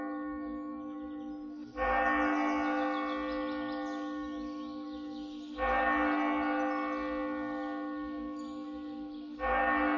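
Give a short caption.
A large bell tolling slowly.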